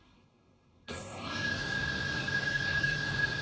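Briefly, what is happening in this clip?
A few knocks and clicks of handling.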